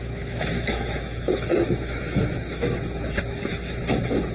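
A few faint, scattered clicks and knocks over a steady low hum and hiss.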